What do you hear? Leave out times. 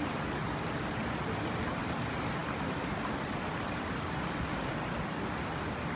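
River rapids rushing steadily over rocks and shallows.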